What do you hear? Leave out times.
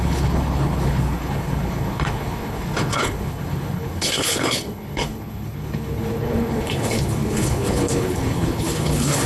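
Kitchen tap running into a stainless steel sink.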